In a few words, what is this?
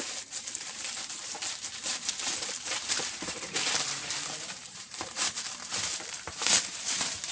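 bubble wrap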